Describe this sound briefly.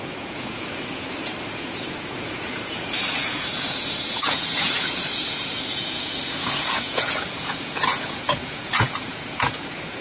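A run of sharp, irregular clicks and knocks from hand work, over a steady high insect buzz.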